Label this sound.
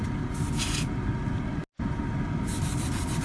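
airbrush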